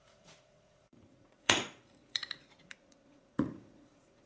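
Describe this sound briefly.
A metal spoon clinking and knocking against a glass dish and a saucepan while margarine is scooped into the pan. There are three sharp knocks.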